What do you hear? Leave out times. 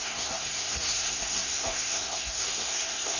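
Chopped onions and crushed green chillies sizzling as they fry in a nonstick pot, stirred with a spatula.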